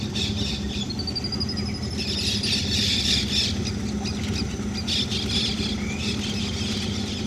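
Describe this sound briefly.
A boat's motor idling steadily, with high squealing calls from animals in the trees over it.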